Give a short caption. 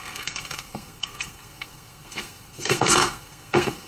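Small plastic clicks and taps from handling a hot glue gun and a snap-together plastic 18650 battery holder.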